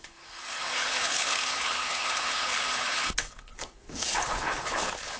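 Electric heat gun switched on and running, its fan blowing with a thin steady whine for about three seconds before it stops abruptly; then crinkling of plastic wrap being handled.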